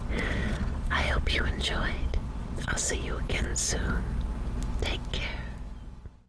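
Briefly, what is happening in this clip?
A woman whispering close to the microphone, with many sharp mouth clicks among the words.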